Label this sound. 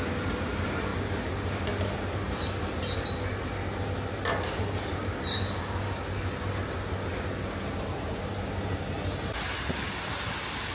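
ship engine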